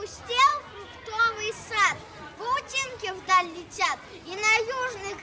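A young boy talking in a high child's voice, its pitch rising and falling in a lively way.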